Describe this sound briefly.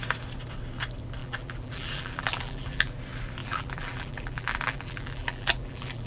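Paper stickers being peeled from sticker sheets and pressed onto planner pages: scattered faint rustles, crinkles and light taps of paper handling, over a steady low hum.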